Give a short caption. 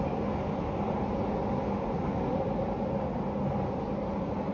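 Interior running sound of a Toei Oedo Line 12-600 series subway car, a linear-induction-motor train with a Hitachi SiC inverter, travelling through a tunnel. A steady rumble of wheels and air carries several held tones.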